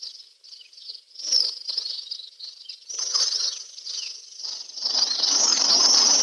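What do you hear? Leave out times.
Many small birds chirping.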